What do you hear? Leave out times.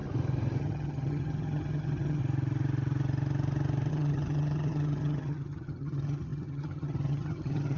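A vehicle's engine running steadily while driving, heard from on board.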